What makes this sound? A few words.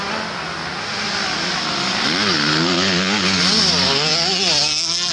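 motorcycle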